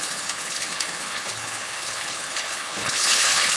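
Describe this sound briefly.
Onion and garlic-ginger paste sizzling in hot oil in a non-stick pot, stirred with a silicone spatula, as the onion's water cooks off.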